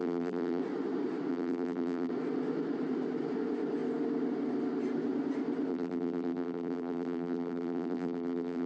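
Cabin noise inside a Class 150 Sprinter diesel multiple unit under way: a steady drone from its underfloor Cummins diesel engine and running gear, with faint light ticks from the wheels on the track.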